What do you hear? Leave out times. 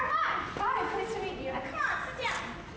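Young performers' voices on stage, several talking and calling out, high-pitched and lively, heard from the audience in a large hall.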